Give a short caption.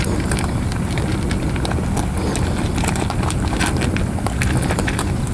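Several cats eating from small dishes: faint, irregular crunching and clicking of chewing over a steady low rumble.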